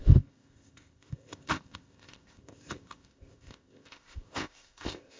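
Gloved hand scraping and pushing loose soil and dry leaf litter at the base of a young bamboo shoot, clearing it to dig the shoot out: a string of short, irregular crunches and scrapes, with a dull thump right at the start.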